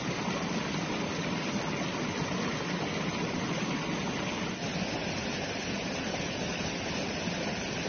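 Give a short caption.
Steady outdoor forest ambience: an even rushing noise with a continuous high-pitched hiss on top, holding the same level without breaks.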